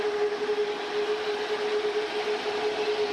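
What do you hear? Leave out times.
Jet engines of a four-engine airliner running.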